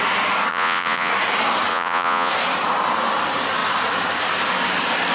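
Airbus A350 XWB's Rolls-Royce Trent XWB turbofan engines running as the airliner taxis, a steady jet rush with a faint low hum under it.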